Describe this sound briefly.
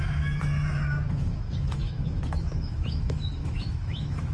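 Birds calling outdoors.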